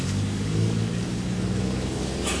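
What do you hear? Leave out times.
Car engines of several cars driving past one after another as they pull out.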